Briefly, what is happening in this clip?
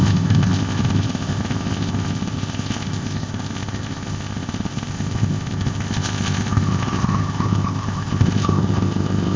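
Motorcycles running steadily at road speed, heard from the back of a moving bike: a low engine drone with road and wind noise.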